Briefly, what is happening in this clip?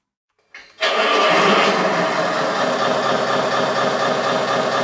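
Simulated diesel engine sound from an RC construction model's sound module.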